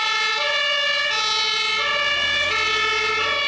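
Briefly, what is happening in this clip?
German two-tone emergency-vehicle siren (Martinshorn) on fire engines, alternating steadily between a high and a low note.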